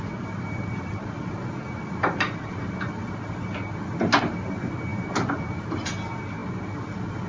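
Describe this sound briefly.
Scattered light knocks and clicks of wooden boards and hand tools being picked up and set down on a wooden workbench, about nine in all.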